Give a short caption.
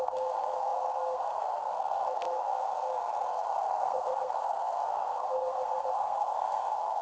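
Morse code (CW) signal from an amateur shortwave receiver: a single tone keyed on and off in dots and dashes over steady hiss narrowed by the receiver's CW filter. A few faint clicks of static.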